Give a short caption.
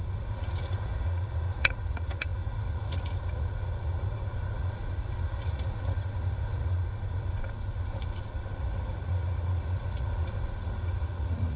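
Porsche 997 heard from inside the cabin while driving at a steady pace: a constant low rumble of its flat-six engine and tyres on asphalt, with a few light ticks.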